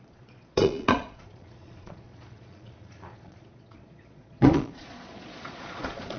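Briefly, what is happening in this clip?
A stainless steel pot of boiled pasta shells knocking and clanking.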